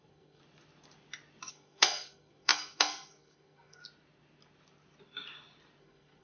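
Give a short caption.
Steel spoon clicking and scraping against a stainless steel plate while eating.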